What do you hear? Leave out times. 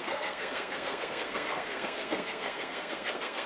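Vintage steam locomotives working a train up a steep metre-gauge line: a steady run of rapid, even exhaust beats mixed with wheel and rail noise from the coaches.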